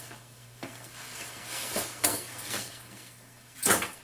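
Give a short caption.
A person moving about a small room.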